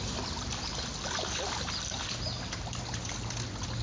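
Soft, steady trickling and lapping of pool water as a golden retriever paddles to the pool's edge and begins to climb out.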